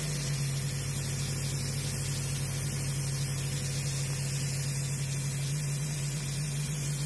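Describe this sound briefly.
Doosan P425/375 portable air compressor's diesel engine running steadily at about 1500 rpm.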